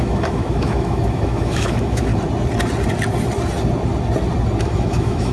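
A few soft taps and paper handling as a rubber stamp is pressed onto an ink pad and a paper booklet page, with a small cluster of taps near the end. A steady low room hum runs underneath.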